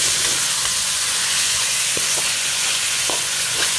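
Bone-in meat and sliced onions sizzling steadily in hot oil as the meat is browned with the onions, with a few faint taps of a wooden spatula stirring them.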